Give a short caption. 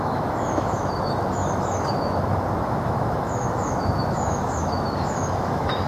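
Small songbirds chirping, many short, high, falling notes repeated over and over, over a steady low rushing background noise.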